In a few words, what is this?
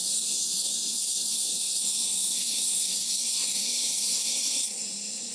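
hiss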